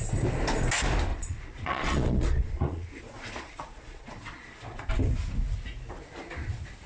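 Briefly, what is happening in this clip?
Doors in a railway compartment coach being handled, opened and shut: a series of knocks and clatters.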